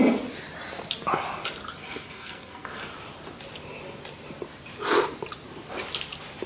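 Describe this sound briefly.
Close-up mouth sounds of chewing kimchi fried rice, with short clicks and smacks, and a wooden spoon scraping and knocking against a nonstick frying pan as more rice is scooped.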